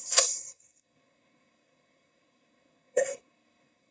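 Two short, sudden noises from a person's microphone carried over a video call, one right at the start and one about three seconds later, with near silence between them.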